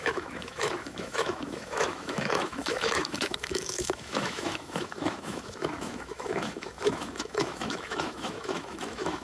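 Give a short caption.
Ponies crunching carrots close to the microphone: a long run of sharp, irregular crunches.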